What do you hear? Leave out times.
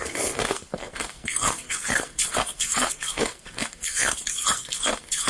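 Thin hollow shells of ice bitten and chewed close to a clip-on microphone: rapid, sharp crunching and crackling as the brittle ice breaks between the teeth.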